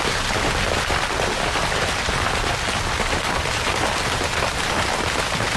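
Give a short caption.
Steady rain falling on a tent, a dense, even hiss of countless drop hits that does not let up, with a faint low rumble underneath.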